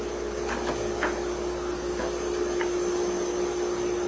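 Felder planer running steadily with its dust extraction: an even hum with a high whine over it and no wood being cut. A few light clicks sound over the running machine.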